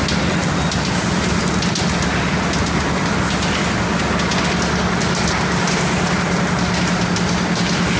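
Kraft paper bubble mailer bag making machine running: a steady machine hum with a fast, even pulse, and scattered light clicks and ticks over it.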